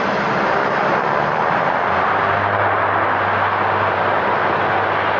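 Dash 8 Q400 turboprop airliner's two engines and propellers running as it moves along the runway: a steady, loud whooshing drone that swells slightly, with a low steady hum joining about two seconds in.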